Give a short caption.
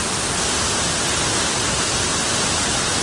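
Steady, unbroken rushing of a waterfall and a flooded river in monsoon spate, churning white water.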